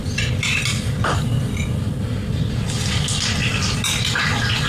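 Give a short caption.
Kofta meatballs frying in hot oil in a pan.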